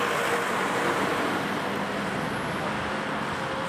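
Road traffic noise on a wet road: a steady hiss of tyres and the hum of passing car engines.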